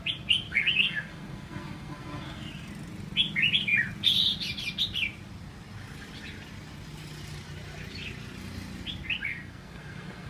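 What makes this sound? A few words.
bulbul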